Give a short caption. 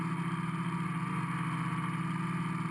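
Gaui 500X quadcopter's four brushless motors and propellers running in flight, heard close up from a camera mounted on its frame: a steady low hum with a higher whine that wavers slightly.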